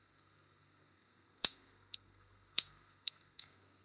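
Spring-loaded aluminium clip of a Xiaomi Mijia rollerball pen snapping back against the barrel: two sharp clicks about a second apart, then a few fainter ticks.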